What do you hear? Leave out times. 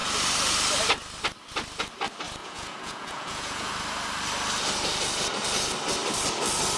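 Vintage heavy vehicles running as they move slowly: a steam traction engine and a diesel ballast tractor, with voices in the background.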